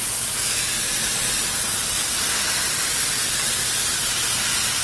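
Lobster and shellfish stock hitting a very hot stainless steel sauté pan around a seared grouper fillet, boiling hard and giving off a steady loud hiss of steam. This is the braising liquid flashing to a rolling boil in the searing-hot pan.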